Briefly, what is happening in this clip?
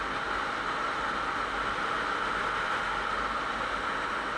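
Motorcycle pulling away and picking up speed.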